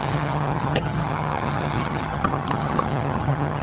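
Footsteps on a sailboat's fibreglass deck: a few irregular thudding knocks, the heaviest at the start and about a second in, then lighter clicks near the end.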